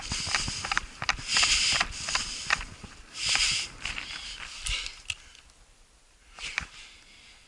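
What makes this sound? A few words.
footsteps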